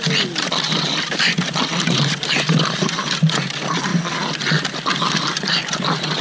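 Pug panting heavily as it trots along, with footsteps knocking and thudding on a wooden boardwalk.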